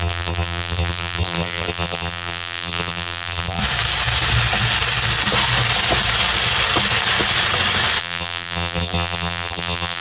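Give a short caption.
Freshly washed, chopped amaranth greens sizzling steadily in hot oil in an aluminium kadai, with the light scrape and clink of a metal spatula stirring them.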